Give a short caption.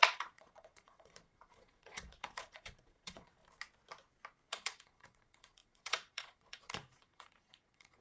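Irregular clicks and light rattles of clear plastic model-kit parts being handled and fitted together on a transparent BMW boxer engine model, with a few short louder knocks.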